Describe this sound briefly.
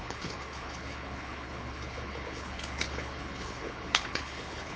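A square of origami paper being handled and folded by hand.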